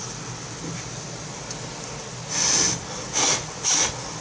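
A person blowing short puffs of breath across a hot frying pan, close to the microphone: a softer, longer puff a little past halfway, then three sharper ones in quick succession.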